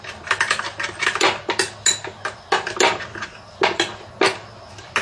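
A spoon stirring in a glass bowl, clinking against the glass in irregular taps two or three times a second as licorice root powder is mixed into a thin liquid.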